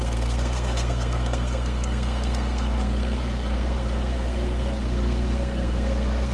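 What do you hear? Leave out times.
Diesel engine of heavy earthmoving equipment running steadily.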